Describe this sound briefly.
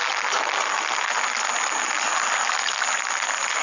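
Steady light rain pattering, a dense fine crackle of drops.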